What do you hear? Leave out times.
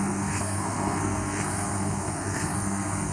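Outdoor evening ambience: a steady low hum.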